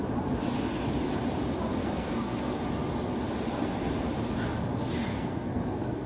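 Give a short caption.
Shatabdi Express train arriving along a station platform behind an electric locomotive: a steady rumble of wheels on rail that grows louder as the locomotive and coaches roll past.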